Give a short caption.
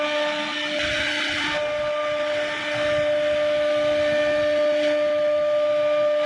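CNC router spindle running with a steady high whine while the bit cuts grooves into a wooden panel.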